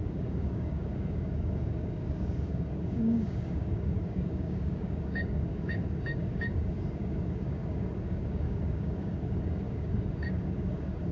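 Steady low rumble of a car heard from inside the cabin. Midway there are four short high beeps in quick succession, and one more near the end.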